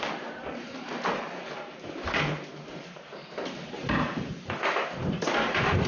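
Fish tape and the wiring taped to it being pulled up through the inside of a drywall wall: a series of irregular scraping, rubbing strokes as the cable drags through the hole, louder and denser in the second half.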